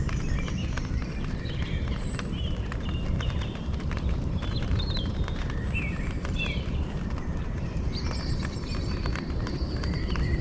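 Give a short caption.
Several birds singing and calling, many short chirps and warbles.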